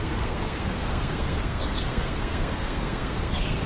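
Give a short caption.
Outdoor field ambience: a steady rush of wind noise with a few short bird chirps scattered through it, and a faint, high, pulsing insect trill.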